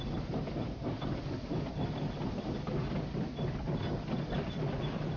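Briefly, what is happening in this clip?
Pennsylvania Railroad #643, an 0-6-0 steam locomotive, rolling along the track, heard right beside its running gear. A steady close rumble of wheels on rail, with clickety-clack and some hiss.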